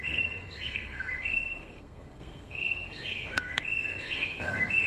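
A songbird singing: a run of short, clear whistled notes that step between a few fixed pitches, pausing about two seconds in and then going on. Two sharp clicks come a little past the middle.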